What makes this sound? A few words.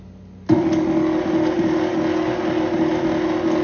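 stand mixer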